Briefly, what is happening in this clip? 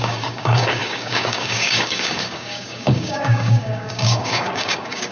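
Papers rustling and being handled on a table, with scattered small clicks and taps.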